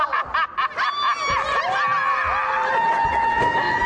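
A group laughing and cackling in quick bursts, then several long, steady, high held tones overlapping, like voices drawing out notes, from about a second in.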